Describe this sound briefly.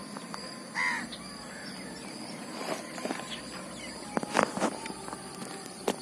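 Steady high insect drone in the background, with scattered clicks and rustles from a plastic bag and grass being handled.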